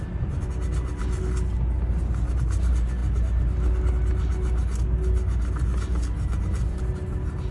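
Alcohol-soaked cotton swab scrubbing old, hardened factory thermal paste off a chip on a circuit board: a continuous scratchy rubbing of quick back-and-forth strokes, over a steady low hum.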